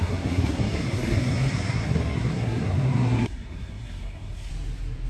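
A vehicle running: a steady low rumble that cuts off abruptly about three seconds in, leaving a quieter low hum.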